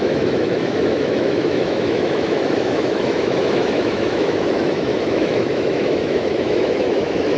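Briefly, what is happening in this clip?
Surf washing over shoreline rocks: a steady rush of moving seawater.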